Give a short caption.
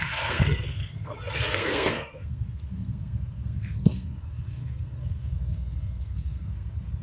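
Small waves washing onto a sandy beach.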